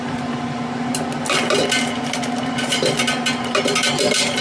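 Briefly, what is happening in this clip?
Plastic mushroom grow bags crinkling in two bursts as they are handled, over a steady low hum.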